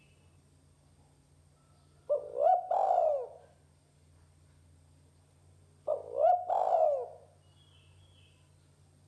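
Spotted dove cooing: two phrases about three and a half seconds apart, each a quick short note followed by two longer, arching coos.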